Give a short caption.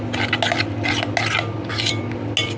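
Metal spoon stirring a thick yogurt and green herb marinade in a glass bowl, clinking and scraping irregularly against the glass.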